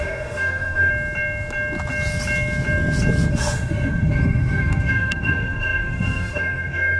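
Railroad crossing warning bell ringing in quick, even repeats as the crossing signals flash, over a low rumble of wind on the microphone.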